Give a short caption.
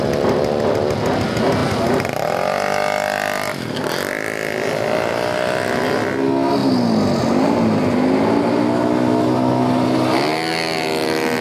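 Yamaha Mio J scooter's single-cylinder four-stroke engine, bored out to 130cc for racing, revving hard over and over. The pitch climbs and drops in long sweeps.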